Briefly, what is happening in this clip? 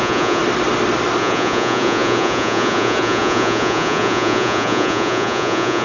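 Steady fan-like whir of a CNC vertical mill as a touch probe in its spindle probes the workpiece, with no cutting.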